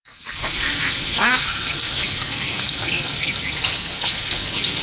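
A single short call with a rising pitch, about one and a half seconds in, from an animal: a duck's quack or a dog's whine. It stands over a faint outdoor background with small, high bird chirps scattered through.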